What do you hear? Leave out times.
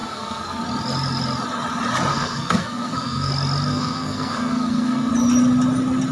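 Off-road Suzuki Jimny 4x4s driving through a shallow river, engines revving up and down.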